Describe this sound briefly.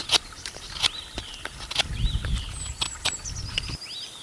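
Knife whittling a round red alder stick, with sharp scraping clicks of the blade on the wood. A songbird repeats a short descending phrase ending in a trill several times, over faint wind rumble.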